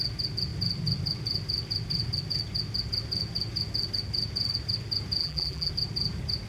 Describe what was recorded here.
small path, called "Sigge Gass", a cricket at night, at the edge of the butchery, (Sony PCM D50, Primo EM172)